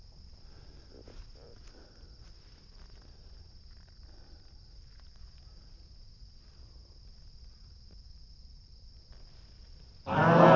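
Steady high-pitched insect chirring, with faint rustling and clicks of dry pine needles as a freshly picked pine mushroom is handled. Near the end, a brief much louder burst of sound breaks in.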